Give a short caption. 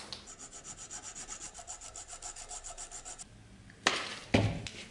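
Hand tools working wood at a bench vise.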